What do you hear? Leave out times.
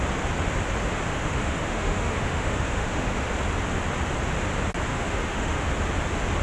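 Steady, even hiss with a low rumble underneath, unchanging throughout, with no distinct animal sounds standing out.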